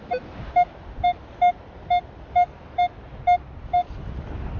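Minelab metal detector giving repeated short, mid-pitched target beeps, about two a second, as its coil is swept back and forth over a metal target buried in the sand. Low wind or surf rumble underneath.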